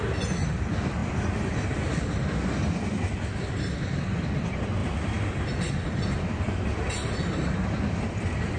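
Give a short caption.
Freight cars of a loaded trash train rolling past: a steady low rumble of steel wheels on rail, with a few brief sharp high-pitched sounds from the wheels now and then.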